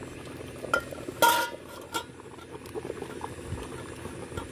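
Water boiling and bubbling in a steel idli steamer, with a sharp metallic clink of steel vessel or lid about one and a half seconds in and a few lighter clicks.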